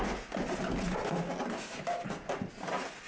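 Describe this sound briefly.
Packaging being handled inside a cardboard box: a large insert is gripped, lifted and shifted, with irregular rubbing, scraping and small knocks against the carton.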